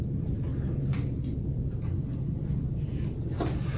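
A few faint light knocks and rustles from handling the cardboard filler board and the hardener tube, one about a second in and one near the end. Under them runs a steady low background hum.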